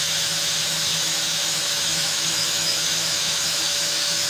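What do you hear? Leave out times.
Angle grinder running steadily with a red abrasive disc sanding a finned metal camera housing: a continuous hiss of abrasion over the motor's whine, which wavers slightly in pitch.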